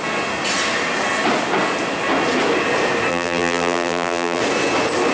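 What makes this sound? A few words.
train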